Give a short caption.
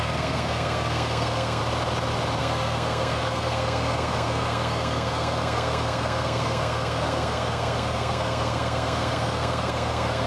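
Single-engine light aircraft's engine and propeller in flight, heard from inside the cabin: a loud, steady drone that does not change.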